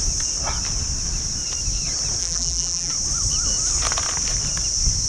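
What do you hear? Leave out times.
Steady, high-pitched chorus of insects shrilling in the trees and scrub, with wind rumbling on the microphone and a few faint knocks.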